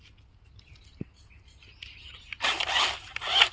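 Toy remote-control rock crawler driving in short bursts over dry leaves and grass: a rasping buzz of its small geared motor and tyres crunching leaves. It starts about two and a half seconds in, after faint ticking.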